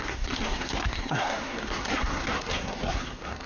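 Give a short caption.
Mountain bike rolling down a dirt trail: steady tyre noise on the dirt, broken by frequent clatters and knocks as the bike hits bumps.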